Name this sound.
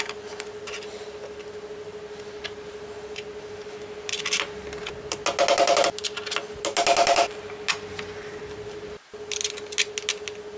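drill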